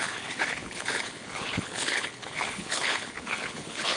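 Footsteps through dry grass, a rustling crunch about twice a second, with one heavier thud a little before the middle.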